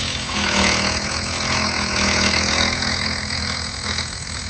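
Coleman CC100X minibike engine held at steady high revs, spinning its punctured rear tire against concrete in a burnout.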